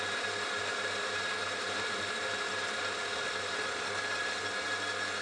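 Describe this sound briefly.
Vertical milling machine running an end mill along the edge of an aluminium plate, a steady whine with a pulsing hum of the cut.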